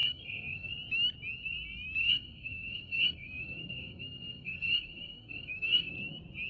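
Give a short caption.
A dense chorus of spring peepers: many short, rising peeps overlapping without a break.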